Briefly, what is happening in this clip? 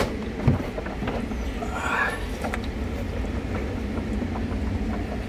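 A steady low rumble runs under scattered knocks, clicks and rattles as the plastic trunk floor panel of the car is handled and lowered into place.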